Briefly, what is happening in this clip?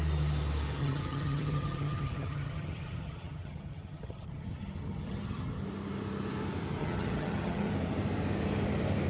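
Heavy diesel trucks driving past one after another, engines running loud and steady, with sudden changes between passes.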